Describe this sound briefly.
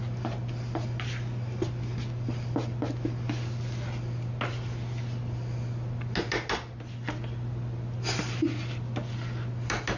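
Spatula scraping thick brownie batter out of a plastic mixing bowl into a metal baking pan: soft scrapes and light clicks.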